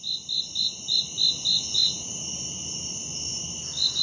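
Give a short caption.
Crickets chirping.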